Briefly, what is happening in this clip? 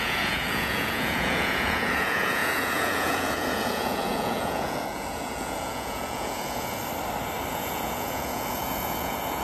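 A Freewing Yak-130 RC jet model's engine running at high power through its takeoff roll: a loud, rushing blast with a high whine.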